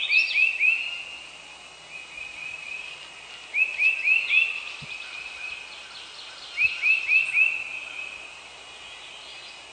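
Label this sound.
bird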